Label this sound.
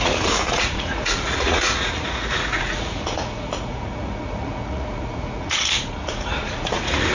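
handling noise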